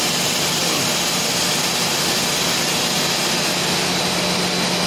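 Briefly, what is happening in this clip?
Steady mechanical din of a running PP/PE/PC hollow corrugated sheet extrusion line, its motors and blowers going at a constant pace.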